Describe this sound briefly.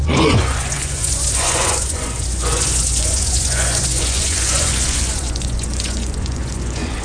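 Outdoor shower water running and splashing onto a man's head and the wet concrete.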